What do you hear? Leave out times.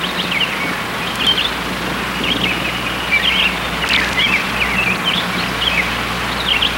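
Small birds chirping busily throughout, over a steady low hum.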